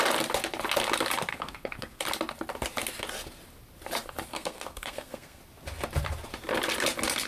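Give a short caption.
Clear plastic packaging crinkling and crackling as hands squeeze and handle a wrapped yellow car wash sponge, in long stretches of dense crackle with short quieter pauses.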